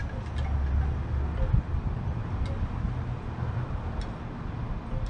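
Wind buffeting the microphone, a low gusty rumble that rises and falls, with a few faint, short high ticks.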